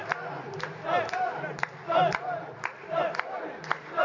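Crowd of mikoshi bearers chanting a rhythmic call in unison, about once a second, as they carry a portable shrine, with sharp clicks about every half second.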